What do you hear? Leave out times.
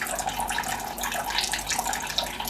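Homemade tabletop waterfall fountain running: thin streams of water trickling and splashing down the rock tiers into a shallow pool, a steady patter.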